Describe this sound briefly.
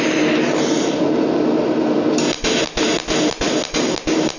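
Several short spurts of hissing from the welding torch, typical of shielding gas being released, over a steady machine hum.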